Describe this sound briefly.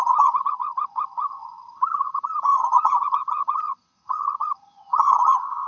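Zebra dove (perkutut) cooing.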